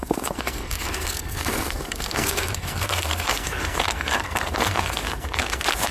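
Foil packet crinkling and rustling in rubber-gloved hands as it is torn open and a white pad is pulled out, a steady run of short, irregular crackles.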